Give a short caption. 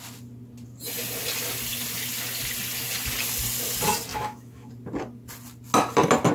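Plastic packaging rustling and crinkling as it is cut open and pulled off fish at a stainless steel sink, with knocks and clatters of dishware.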